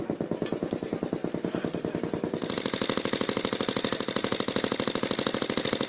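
Veteran motorcycle engine running at a slow idle, its firing beats evenly spaced at about ten a second. About two and a half seconds in, a hiss comes in over the beats.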